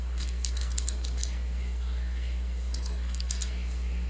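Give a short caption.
Computer keyboard typing: short runs of keystroke clicks with pauses between them as a terminal command is entered, over a steady low electrical hum.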